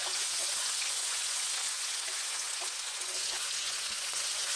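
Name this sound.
frying onions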